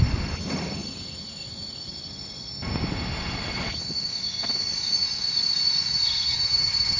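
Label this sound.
freight train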